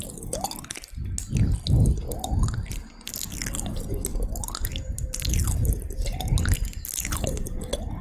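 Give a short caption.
Close-miked ASMR mouth sounds: a continuous, irregular stream of wet clicks, smacks and pops from lips and tongue right at the microphone, with occasional louder low puffs.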